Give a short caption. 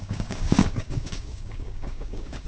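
A Bengal cat and a Ragdoll cat play-fighting on a bed.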